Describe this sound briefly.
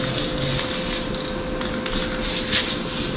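Aerosol spray paint cans hissing in many short bursts as paint is misted onto a truck fender, over a steady hum.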